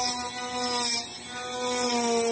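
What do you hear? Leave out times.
Dremel rotary tool with a small bit carving foam insulation board: a steady motor whine whose pitch dips and recovers again and again as the bit bites into the foam.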